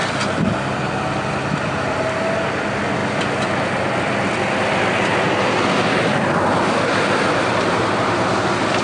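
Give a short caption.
Heavy construction machinery running steadily.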